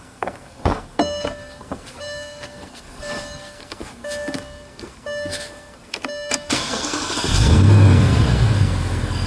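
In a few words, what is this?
car engine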